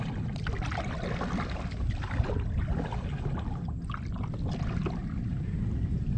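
Water trickling and splashing around a kayak moving through the water, with many small splashy crackles over a steady low rumble.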